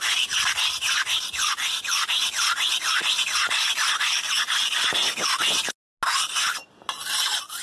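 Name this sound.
machete sharpening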